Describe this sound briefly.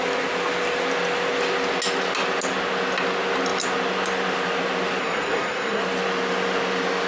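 Steady hum of a garage fan, with irregular sharp metallic clicks and clinks from hand tools working on the motorcycle's clutch cable adjustment as it is loosened.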